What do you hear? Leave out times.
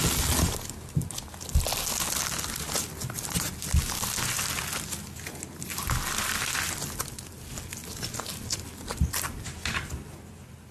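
Fingers pressing, poking and squishing a fluffy slime topped with tiny red beads: crackling, crunching and sticky squelches in irregular bursts.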